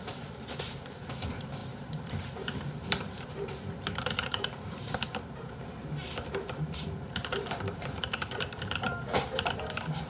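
Typing on a computer keyboard: quick, irregular key clicks in runs with short pauses.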